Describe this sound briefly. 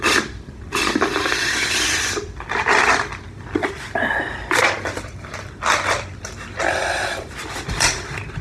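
A person drinking through a straw from a foam cup: a run of short gulps and mouth sounds, with breathy stretches between sips.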